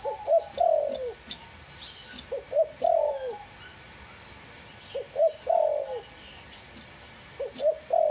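Derkuku (spotted dove, white 'backspot' colour form) cooing in repeated phrases about two and a half seconds apart, four in all: each two or three short rising notes followed by a long falling coo.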